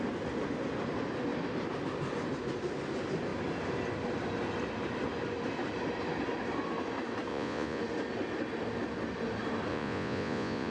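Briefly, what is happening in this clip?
Canadian National freight train passing: the steady, loud noise of its cars' steel wheels running on the rails.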